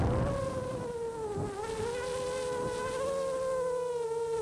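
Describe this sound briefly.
A 4-inch micro FPV quadcopter's motors and propellers whining, heard from its onboard camera.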